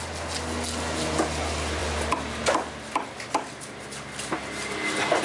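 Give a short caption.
A heavy curved fish knife chopping through a snapper onto a thick chopping block: sharp knocks at an irregular pace, about six in all.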